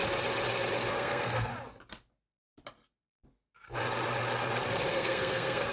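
School Smart vertical electric pencil sharpener cutting colored art pencils twice: two steady runs of the motor and blades, about two seconds each, grinding the point. A few light clicks of pencils being handled sit between the two runs.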